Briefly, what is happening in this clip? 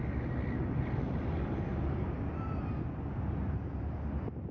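Boeing 747-400 freighter's four jet engines on final approach.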